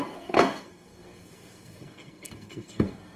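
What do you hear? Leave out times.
A frying pan being handled on a gas stove's grates.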